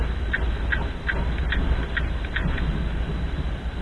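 Used BMW E36 rear seat belt retractor clicking faintly as its webbing is handled: about seven evenly spaced clicks, roughly two and a half a second, stopping near the middle.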